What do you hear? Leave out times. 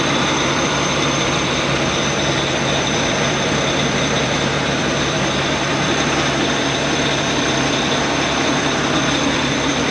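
Mack Pinnacle semi truck heard close to its rear drive tires: a steady diesel engine hum with rolling noise from the tires. The right-rear drive wheel's brake is not releasing.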